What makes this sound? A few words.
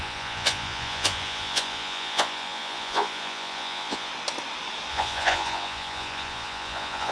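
bamboo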